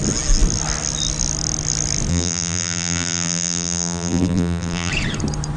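Spinning reel's drag buzzing steadily as a big snook runs and takes line, stopping briefly near the end. A steady low hum runs underneath, and a single thump comes just under half a second in.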